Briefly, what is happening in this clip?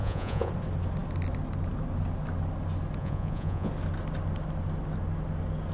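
Steady low engine hum with a regular throb, like an inboard marine engine idling.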